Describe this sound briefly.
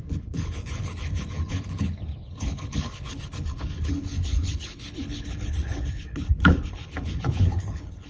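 A hand brush scrubbing weathered elk antler, a continuous scratchy rasping of bristles on dry antler as flaking old surface is cleaned off before staining.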